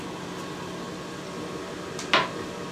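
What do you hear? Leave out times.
Steady mechanical hum, like a fan or appliance motor.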